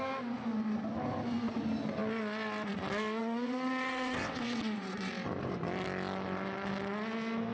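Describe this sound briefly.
Single-seater formula race car's engine revving hard, its pitch rising and falling repeatedly as the car accelerates and brakes between slalom gates.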